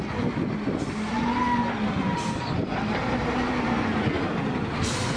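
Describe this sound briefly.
Caterpillar 966H wheel loader's diesel engine working under load, revving up and down as it drives and pushes demolition rubble with its bucket. A few sharp knocks of breaking debris come through.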